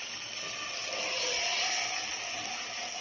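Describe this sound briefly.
Onion-and-water mixture bubbling and sizzling in a pan over high heat while dry rice grains are poured in, a steady hiss with a fine patter of grains. The hiss slowly fades.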